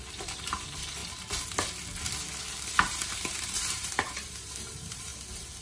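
Sliced onion rings frying in butter in a nonstick frying pan, sizzling steadily as a wooden spatula stirs them, with a few sharp taps of the spatula against the pan, the loudest about two and a half seconds in.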